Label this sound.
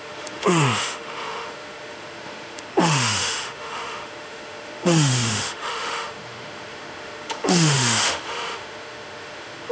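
exhale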